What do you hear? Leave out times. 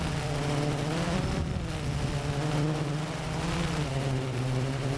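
Drone's electric motors and propellers buzzing close to the onboard camera, the pitch dropping and rising several times as the throttle changes.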